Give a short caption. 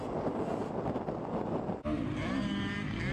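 Dirt bike engine revved up and down in quick sweeps.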